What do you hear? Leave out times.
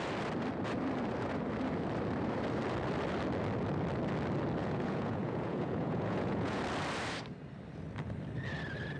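Wind rushing over the microphone and road noise from a moving vehicle, with passing traffic. The rush swells into two long loud stretches, each cutting off suddenly.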